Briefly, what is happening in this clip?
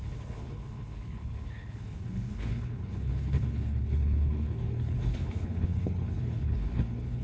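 Bus engine and road rumble, low and steady.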